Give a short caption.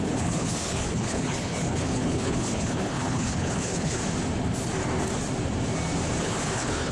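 Industrial wood-fired biomass hot-water boiler plant running: a steady, loud mechanical rumble and hiss with faint steady hum tones.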